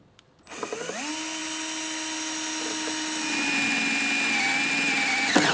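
Cordless drill spinning up and drilling through a car's sheet-metal body: a steady motor whine, with a high squeal from the bit cutting the metal joining about halfway through. The drill stops suddenly near the end.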